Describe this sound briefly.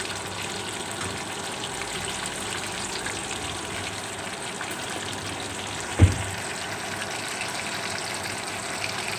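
Two whole Mozambique tilapia (mujair) frying in hot oil in a nonstick wok: a steady sizzling hiss.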